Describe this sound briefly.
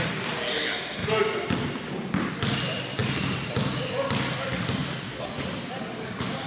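A basketball bouncing on a wooden gym floor with short high squeaks of sneakers on the court, under indistinct players' voices, all echoing in a large hall.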